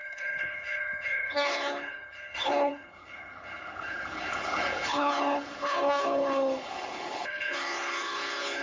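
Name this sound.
train horn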